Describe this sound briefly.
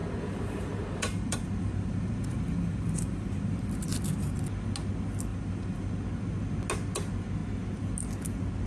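Hard-boiled egg being cracked and peeled over a ceramic bowl.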